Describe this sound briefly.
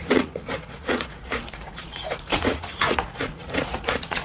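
Hard frozen crushed ice being bitten and chewed.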